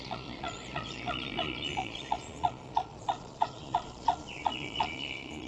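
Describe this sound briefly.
Eastern wild turkeys calling, with gobbling.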